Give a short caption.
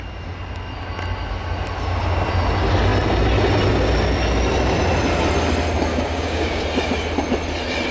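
Two GM diesel locomotives of HŽ class 2044, double-heading a passenger train, running past.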